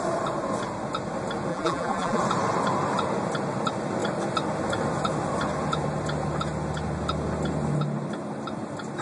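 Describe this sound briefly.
Road and engine noise inside a moving truck cab.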